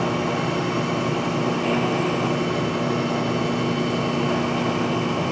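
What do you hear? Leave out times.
Vertical milling machine spindle running steadily while a drill bit cuts down into a round metal part.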